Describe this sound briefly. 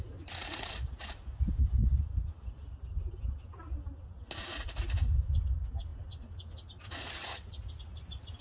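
Outdoor ambience of faint birdsong over a low, shifting rumble of wind on the microphone.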